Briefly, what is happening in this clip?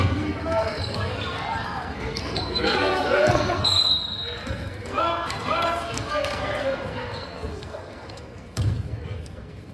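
Gym sounds of a basketball game: the ball dribbling and bouncing on the court amid overlapping spectator voices, echoing in a large hall.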